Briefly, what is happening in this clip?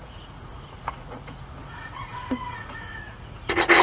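A rooster crowing in the background.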